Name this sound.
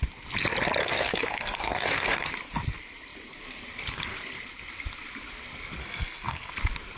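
water splashing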